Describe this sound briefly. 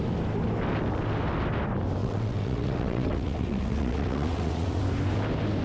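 Jet ski engine running at a steady pitch while riding at speed, with water spray hissing off the hull and wind buffeting the microphone.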